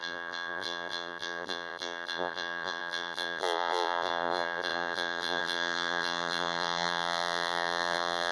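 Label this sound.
train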